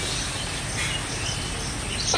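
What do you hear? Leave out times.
Rural outdoor ambience.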